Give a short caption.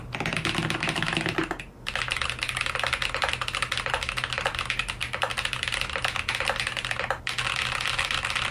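Typing on an Angry Miao Cyberboard R3 mechanical keyboard with lubed Marshmallow linear switches and GMK Noel ABS keycaps: a dense stream of keystrokes broken by a few short pauses, picked up by an on-camera microphone.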